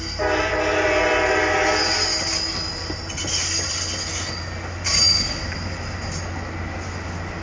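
Metra locomotive 422's horn sounds for about two seconds from up the line as the bilevel coaches roll past. High-pitched wheel squeal follows a few times, loudest about four and a half seconds in, over the steady rumble of the passing train.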